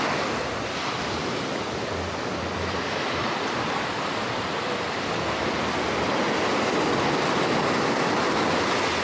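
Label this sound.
ocean waves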